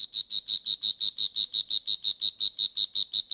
Grasshopper Singing
Singing, Grasshopper, Insect